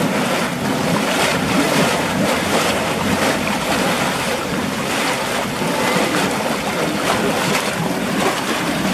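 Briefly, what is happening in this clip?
Wallender Born cold-water geyser churning and welling up in its shallow stone basin: a steady rush of water, carbon-dioxide-driven, with irregular splashes throughout.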